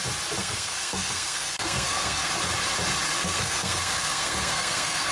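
Ground pork sizzling in hot oil in a frying pan, with a wooden spatula scraping and pushing the meat about to break it apart. The sizzle gets louder suddenly about one and a half seconds in.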